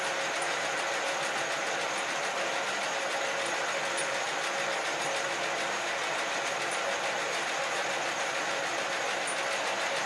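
Cincinnati No. 2 milling machine running steadily, its table traversing under power feed, with a steady whine over the machine noise.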